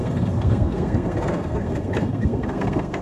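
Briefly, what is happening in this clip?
Electric golf cart riding over stone paving: a steady rumble from the tyres, with light rattling clicks from the cart.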